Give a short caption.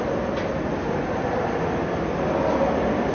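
Steady background noise of a large hall with faint, indistinct voices in it, and no clear words.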